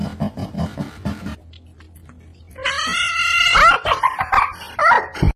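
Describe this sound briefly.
A cat meowing loudly.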